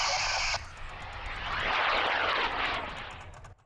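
High-power model rocket motor roaring as the rocket climbs. The noise swells to its loudest about two seconds in, with a falling sweep, and drops away sharply shortly before the end.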